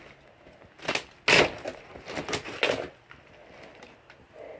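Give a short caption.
Footsteps and scuffing on rotten wooden floorboards littered with plaster debris.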